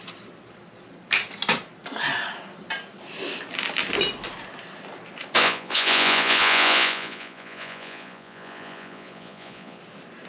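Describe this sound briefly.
Small craft supplies clattering and rustling as they are rummaged out of a metal rolling-cart basket: a few sharp clicks.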